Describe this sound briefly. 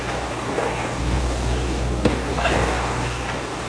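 River water rushing and lapping around a drift boat, with a steady low rumble beneath it.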